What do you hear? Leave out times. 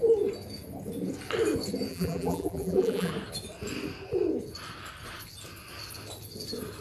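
Several domestic pigeons cooing: repeated low, rolling coos that overlap and follow one another throughout.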